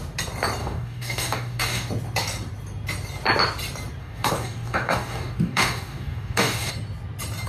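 A hand tool striking and prying up old interlocking pavers, about a dozen sharp blows with clinks as the loosened pavers knock together. A low steady hum runs underneath.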